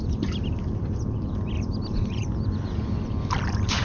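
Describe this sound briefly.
Water splashing and sloshing as fish traps are handled from a small boat in shallow water.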